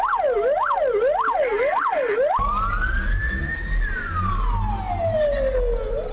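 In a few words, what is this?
police siren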